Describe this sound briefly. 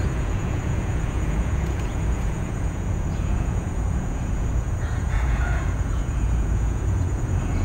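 Steady high-pitched insect drone over a low, continuous rumble.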